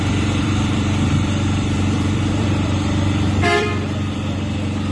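Street noise: a steady low hum of a running vehicle engine, with a short car-horn toot about three and a half seconds in.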